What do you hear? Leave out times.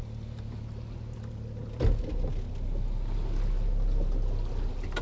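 A boat's outboard motor running slowly with a steady low rumble that steps louder and quieter several times. Five sharp clunks come with those changes.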